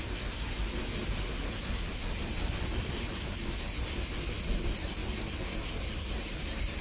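Insects chirping in a high-pitched, fast, even pulsing rhythm, with a low wind rumble on the microphone underneath.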